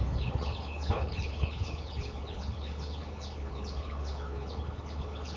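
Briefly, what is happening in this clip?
Outdoor ambience.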